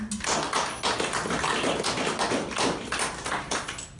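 A small group of people applauding, with irregular claps that stop near the end.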